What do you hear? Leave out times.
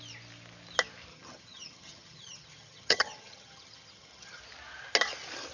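Chickens clucking.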